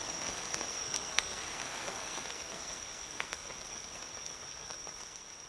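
Congo rainforest ambience: a steady, high-pitched insect drone over a soft hiss, with a few scattered ticks, one sharper about a second in. The whole bed fades out gradually toward the end.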